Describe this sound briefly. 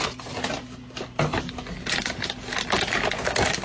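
Plastic shoe bags and packing paper rustling and crinkling in irregular crackles as they are handled and pulled from a shoebox.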